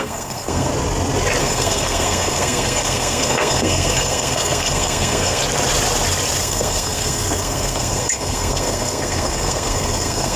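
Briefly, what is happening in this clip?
Kofta curry simmering in a nonstick wok, a steady bubbling hiss.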